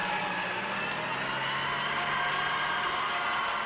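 Engine of a CVR(T) tracked armoured vehicle running steadily under load as it drives out of a deep wading tank, its tracks climbing the wet ramp. The engine note drops a little about a second in.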